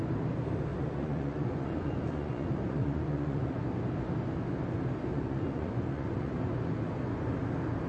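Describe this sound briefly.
Steady low rumbling hum of a Montreal metro MR-73 train standing at an underground platform.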